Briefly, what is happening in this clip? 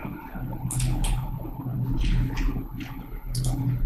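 Computer keyboard typing: irregular runs of key clicks, over a low steady hum.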